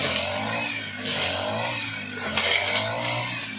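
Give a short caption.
Petrol brush cutters running and revving up and down as they cut through tall grass, with several engine pitches overlapping.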